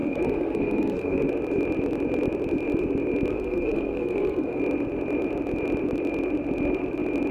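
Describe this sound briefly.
NOAA-18 weather satellite's APT image signal on 137.9 MHz, heard through the radio receiver as a steady high tone over a band of static hiss.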